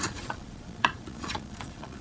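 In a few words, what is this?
chisel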